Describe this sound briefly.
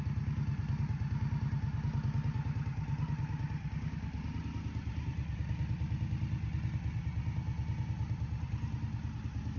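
An Indian Scout's V-twin engine idling steadily, a fast, even low pulse through the stock exhaust.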